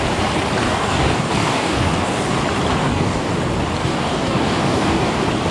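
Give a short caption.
Sea surf washing and breaking over a rocky shore, a steady rush with wind buffeting the microphone.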